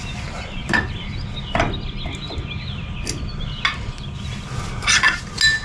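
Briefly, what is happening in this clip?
Metal parts clinking and tapping at a semi-trailer wheel hub as the lock is fitted to the adjusted spindle nut: scattered single clicks.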